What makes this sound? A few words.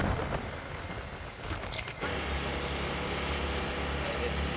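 motorbike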